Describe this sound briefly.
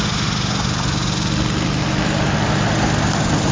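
Road traffic: a steady low engine hum.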